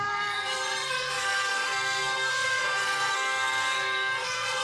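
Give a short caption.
Many emergency vehicles' two-tone sirens sounding together.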